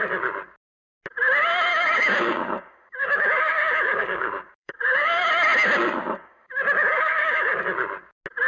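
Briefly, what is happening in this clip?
House cat meowing several times, each meow sliding down in pitch.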